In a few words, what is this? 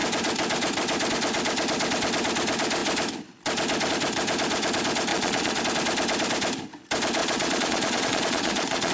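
machine gun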